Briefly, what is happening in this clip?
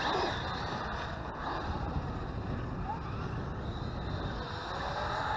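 Whine of electric RC car motors, rising and falling in pitch as the cars speed up and slow down, over wind rumbling on the microphone.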